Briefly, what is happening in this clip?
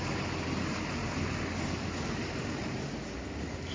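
Heavy diesel truck engine running with road noise, heard from inside a truck cab.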